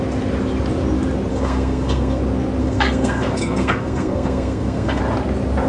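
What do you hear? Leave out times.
Tie-stall cow barn ambience: a steady low hum with a few short clicks and knocks, such as tether chains and stall fittings.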